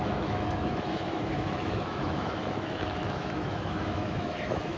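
Helicopters in flight, a steady engine and rotor drone with a low rumble, and a brief sharp tap near the end.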